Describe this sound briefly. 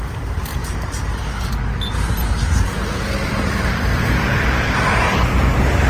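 Road traffic: a car approaching and passing.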